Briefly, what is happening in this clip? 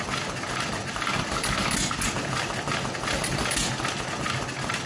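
Two hit-and-miss engines, a 2 hp Novo and a 1½ hp John Deere, running together.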